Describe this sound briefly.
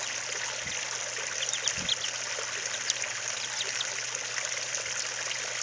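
A steady rushing hiss with an even level throughout, with faint, short, high chick peeps scattered through it now and then.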